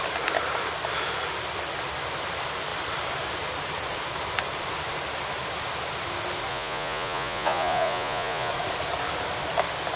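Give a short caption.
Steady, high-pitched trill of insects calling without a break, over faint outdoor hiss.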